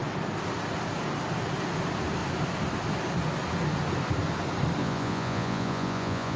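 Storm floodwater rushing down a narrow paved street in a torrent: a loud, steady rush of water.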